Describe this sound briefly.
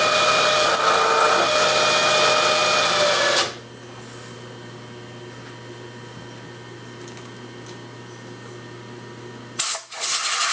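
Bridgeport milling machine countersinking holes in metal: a loud, steady machining noise with a constant whine.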